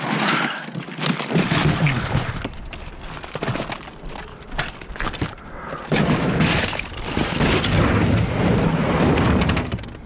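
Junk being rummaged through and tossed around in a dumpster: repeated clattering knocks, cracks and scrapes of hard plastic and other objects, with a steady low rumble underneath from about a second in.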